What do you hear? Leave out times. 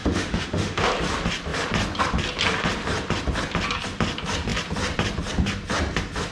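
Kitchen work sounds of food being prepared: a steady run of small taps, knocks and clatter.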